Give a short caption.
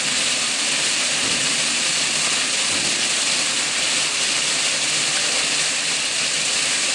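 Water from a cascade wall and a row of foam-jet fountain nozzles splashing continuously: a steady, even rushing hiss.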